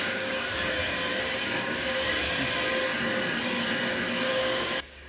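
Electric carpet-scrubbing machine running steadily, a motor hum with a high whine over it, that cuts off suddenly about five seconds in.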